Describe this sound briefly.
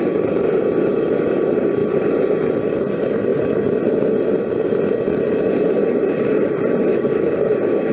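Homemade propane burner firing into a refractory-lined forge: a steady rushing noise with faint steady tones above it.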